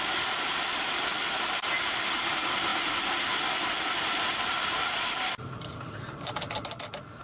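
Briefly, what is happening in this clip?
Drill press running, drilling small oil feed holes into the bearing housings of a lathe headstock casting: a steady motor and cutting noise.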